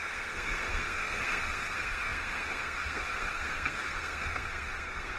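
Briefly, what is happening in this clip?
Whitewater rapids rushing steadily around a canoe running a river at high water, a constant hiss of churning water with irregular low thumps and a few brief louder splashes.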